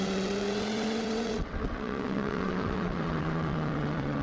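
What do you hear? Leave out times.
Volvo V70R's turbocharged 2.5-litre five-cylinder engine under hard acceleration, its five-speed automatic in manual mode.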